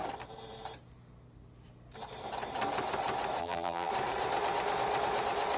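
Singer sewing machine stitching a seam through quilt patches. It stops for about a second, starting about half a second in, then runs steadily again.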